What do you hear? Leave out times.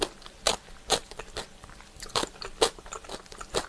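Close-miked mouth sounds of someone chewing crunchy food, a dense irregular run of crisp crunches and clicks.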